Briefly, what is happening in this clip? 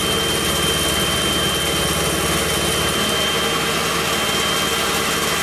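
Electric hand mixer with wire whisk beaters running steadily, whipping espresso and sugar into foam.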